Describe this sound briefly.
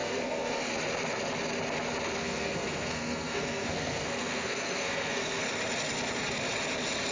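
Military turbine helicopters running close by: steady rotor and engine noise with held whining tones and no break.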